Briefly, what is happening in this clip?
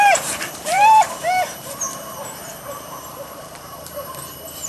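Leashed hunting dogs whining.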